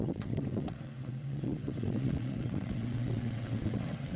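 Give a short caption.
Lifted Toyota Tacoma pickup's engine revving in repeated short surges, each rising and falling in pitch, as the truck crawls up over rocks under load.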